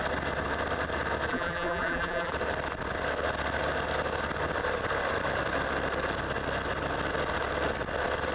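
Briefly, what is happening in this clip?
Motorcycle engine running steadily at road speed, with wind and road noise on the bike-mounted microphone.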